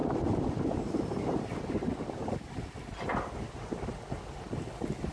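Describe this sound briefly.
Wind buffeting the microphone on the deck of a moving ship, coming in gusts.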